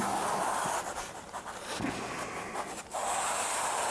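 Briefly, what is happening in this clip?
Handling noise.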